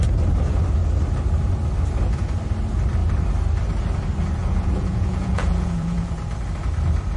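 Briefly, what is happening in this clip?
London bus engine running, heard from inside the passenger cabin as a steady low rumble.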